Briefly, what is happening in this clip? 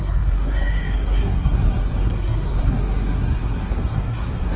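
City street ambience.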